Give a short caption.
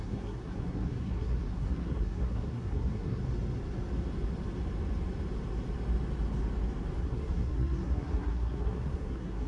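Car driving along a city street: a steady low rumble of tyres and engine.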